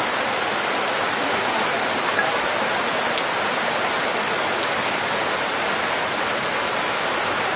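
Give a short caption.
Heavy rain falling steadily, an even hiss of a downpour with no break.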